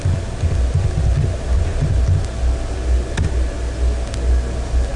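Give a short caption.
Typing on a computer keyboard.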